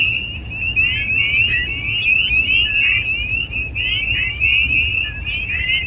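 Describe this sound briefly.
A dense chorus of small frogs calling, a steady mass of short, high, rising peeps overlapping one another, over a faint low rumble.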